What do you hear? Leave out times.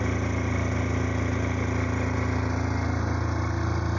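Small portable petrol generator running at a steady speed, a constant engine drone with a thin high whine above it.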